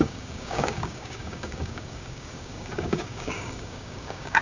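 Handling noise: scattered light taps, clicks and rustles as the cardboard toy box and the camera are moved, with one sharp click about four seconds in.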